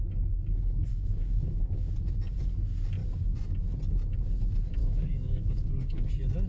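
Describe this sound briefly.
Car driving slowly on a gravel dirt road, heard from inside the cabin: a steady low rumble of engine and tyres.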